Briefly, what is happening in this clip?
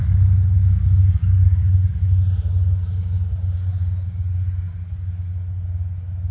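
SAAB B17A's Pratt & Whitney Twin Wasp radial engine at take-off power.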